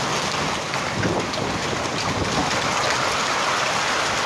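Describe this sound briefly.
Heavy rain pouring down steadily in a thunderstorm.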